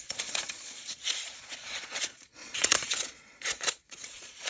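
Paper banknotes and a frosted plastic cash envelope rustling and crinkling as bills are counted and slid in, in irregular rustles with small clicks.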